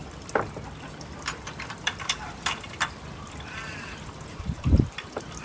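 Water trickling into an aquaponics fish tank, with a faint low hum, a few sharp clicks and knocks, and a dull thump about four and a half seconds in.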